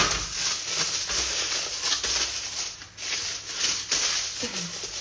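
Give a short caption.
Aluminium foil crinkling and rustling as it is pressed and folded around a metal cake ring.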